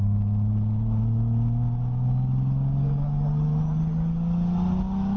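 Turbocharged Toyota 1JZ inline-six pulling under steady acceleration, heard from inside the cabin, its note rising slowly and evenly, with a faint high turbo whistle rising along with it in the second half.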